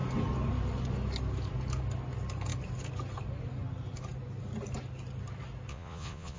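Scattered small clicks and rustles of hands working an engine-bay wiring harness and stripping back its plastic sleeve, over a steady low hum that fades near the end.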